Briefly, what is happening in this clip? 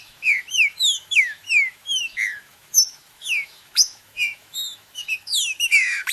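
Green-winged saltator (trinca-ferro) singing.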